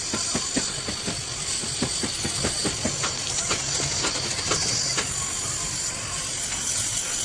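Gas welding torch hissing steadily, with a run of sharp, irregular clicks, about three a second, that stops about five seconds in.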